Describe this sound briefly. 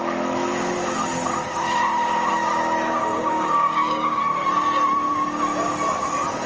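A 2010 Shelby GT500's supercharged V8 revving as the car drifts, its tires squealing.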